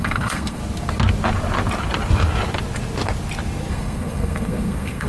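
Tape being worked onto a wire by hand: a few sharp clicks, the loudest about a second in, with crackly rustling between.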